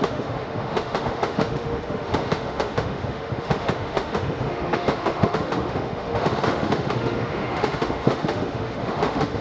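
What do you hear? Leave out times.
Express train hauled by a WAP-4 electric locomotive passing close by at speed, its coaches' wheels beating a rhythmic clickety-clack over the rail joints.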